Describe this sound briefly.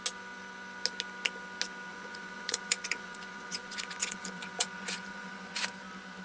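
A metal spoon clicking and scraping against a metal loaf pan as a thick filling is spread over biscuits: about a dozen light, irregular clicks over a faint steady hum.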